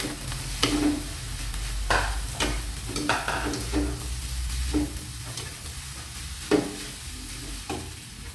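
Rice being stir-fried in a steel wok: a spatula scrapes and knocks against the pan at irregular strokes, over a steady sizzle.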